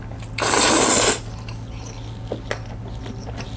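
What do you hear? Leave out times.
Close-up eating sounds: chewing with small clicks and crunches from crispy fried dumplings and jjajang noodles.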